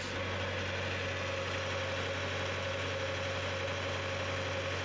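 Engine of a JLG 400S boom lift idling steadily just after a cold start.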